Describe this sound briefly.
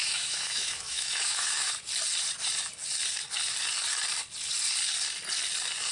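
Hand float and edging trowel scraping over wet concrete in a fresh sidewalk slab.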